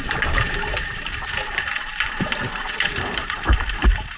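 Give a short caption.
Underwater sound picked up by a camera on a speargun: a steady sprinkle of faint clicks and crackles over low rumbles of water moving past the housing.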